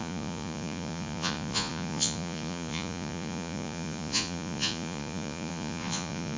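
Metal fork and spoon clinking against a stainless steel roasting tray and wire rack as chicken pieces are turned: a scattering of light, irregular clicks, the loudest about two seconds in, over a steady low hum.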